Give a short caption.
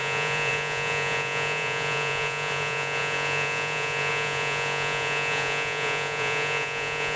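High-pressure washer's motor and pump running steadily: an even mechanical hum with several steady tones that do not change.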